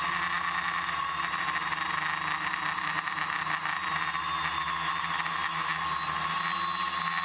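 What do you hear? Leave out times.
Electric motors and propellers of a multirotor camera drone in flight, heard up close from its onboard camera: a steady whine over a lower hum, the pitch wavering slightly as the motors change speed.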